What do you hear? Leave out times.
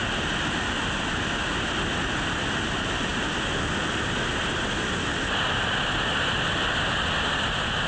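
Whitewater rapids rushing loudly and steadily over boulders.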